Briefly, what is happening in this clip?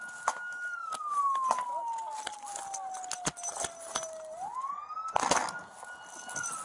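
Police car siren wailing. Each cycle climbs quickly, holds briefly.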